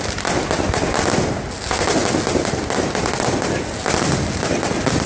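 Fireworks going off: a rapid, irregular string of sharp bangs and crackles, with a brief lull about one and a half seconds in.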